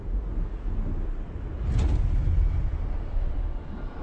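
A deep cinematic sound-design rumble swelling in loudness, with a sharp click about two seconds in.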